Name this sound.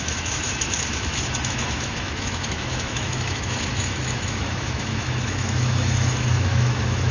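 diesel locomotive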